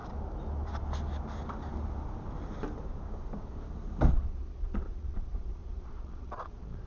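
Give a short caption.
Scattered light clicks and knocks.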